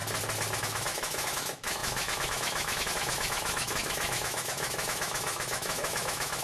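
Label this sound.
nail gun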